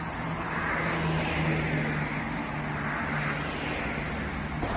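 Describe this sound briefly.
Highway traffic passing close by.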